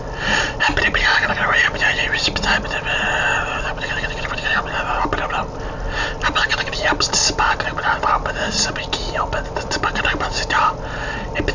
Speech > Solo speech
VOXWhsp-Blue Snowball Microphone, MCU Whispering Nicholas Judy TDC
quiet, Blue-brand, male